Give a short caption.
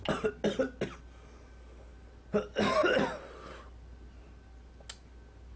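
A man coughing and clearing his throat in several short bouts.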